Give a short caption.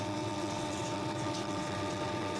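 A steady electrical hum made of several even tones, level throughout, with a couple of faint ticks.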